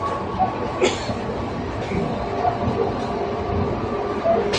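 JR 205 series electric train with external-fan traction motors, heard from inside the car running at a steady speed: a continuous hum from the motors and gears over the rumble of the wheels, with two sharp clacks, about a second in and near the end.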